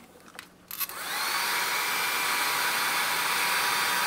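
A hair dryer switched on about half a second in, its motor spinning up with a rising whine, then blowing steadily. A few faint clicks come before it.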